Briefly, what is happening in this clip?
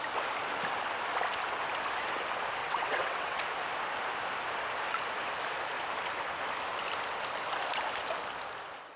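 Steady rush of flowing river water, with a few small splashes in the shallows.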